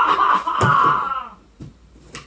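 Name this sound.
man's shout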